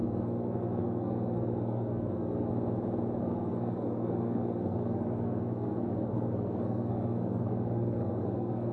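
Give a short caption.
Cirrus SR22's six-cylinder piston engine and propeller running steadily in flight, an even drone whose pitch does not change.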